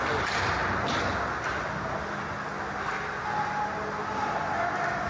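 Ice hockey play on an indoor rink: skate blades scraping and carving on the ice. Sharp clacks of stick and puck come about half a second in, again a second in, and near the end.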